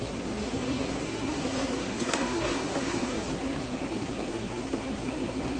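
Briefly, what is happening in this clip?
Steady low rushing hum of outdoor background noise.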